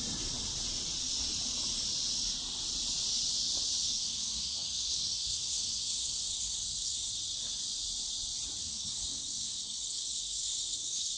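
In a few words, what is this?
cicadas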